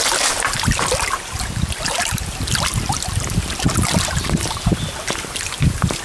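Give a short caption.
Small waves lapping and slapping against a kayak's hull and the shore rocks, with irregular splashes, low thuds and trickling water.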